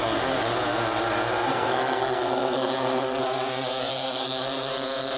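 Single-cylinder racing boat engines at full throttle, running a steady high engine note that wavers slightly as the boats race down the course.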